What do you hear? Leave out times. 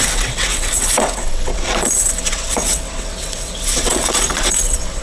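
Cats batting the play ball inside a cardboard scratcher toy: irregular knocks and clinking rattles, about eight or nine sharp hits spaced unevenly.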